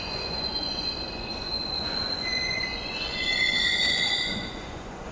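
New York City Subway train's steel wheels squealing on the rails as it moves along the track. Several high squealing tones shift in pitch over a low rumble, grow loudest about three and a half seconds in, then fade.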